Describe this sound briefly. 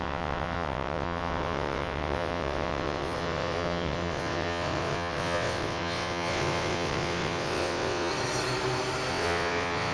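Steady rushing background noise of road traffic, with a vehicle's engine passing.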